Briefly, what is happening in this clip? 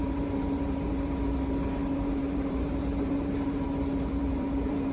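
Volvo B7TL double-decker bus's engine pulling under way, heard from the upper deck. Its blown exhaust is in the sound.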